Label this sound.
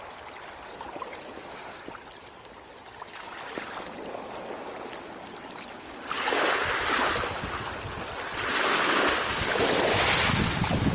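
waves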